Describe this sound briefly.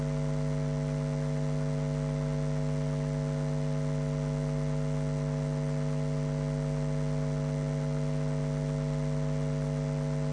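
Steady electrical mains hum, a low buzz made of several constant tones.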